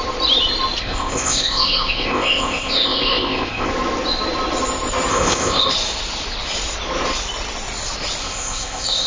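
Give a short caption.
Glass grinder's wet diamond bit grinding the edge of a piece of stained glass: a scratchy, squealing grinding noise that comes and goes as the glass is pressed to the bit.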